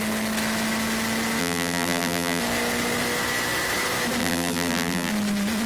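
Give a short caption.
The Gibson V8 of an LMP2 race prototype, heard onboard, runs at moderate, fairly low revs. Its note rises gently and steps down several times at gear changes, over a steady high-pitched whine.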